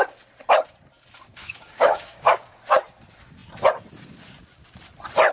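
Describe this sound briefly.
English bulldog puppy barking: many short, sharp barks at irregular intervals.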